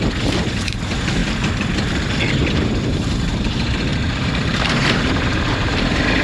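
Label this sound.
outboard motor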